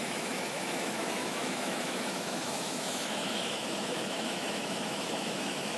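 Fast river rapids rushing over rocks: a steady, loud wash of water noise.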